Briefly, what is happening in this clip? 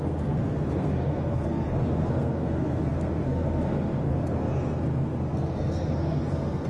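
Steady cabin drone of an airliner in flight, a loud, even low hum.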